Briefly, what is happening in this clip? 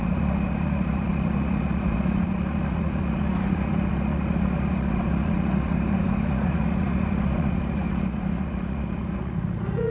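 Motorcycle engine running at a steady speed, heard from the pillion seat of the moving bike.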